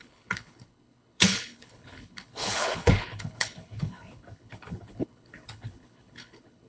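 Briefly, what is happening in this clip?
Irregular clicks, knocks and clatter of containers and ingredients being handled on a kitchen counter close to the microphone, coming in three short spells.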